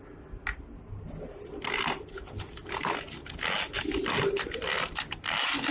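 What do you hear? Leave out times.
A hand whisk stirring brown sugar into beaten egg in a plastic bowl.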